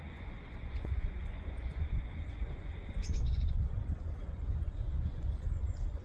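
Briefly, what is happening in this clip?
Outdoor background noise.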